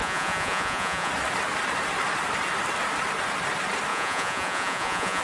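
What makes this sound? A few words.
rain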